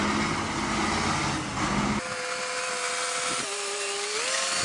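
Heavy diesel engine running, from a KamAZ dump truck, then an abrupt switch to a Caterpillar crawler bulldozer at work: a steady whine that drops in pitch about a second and a half later and climbs back near the end.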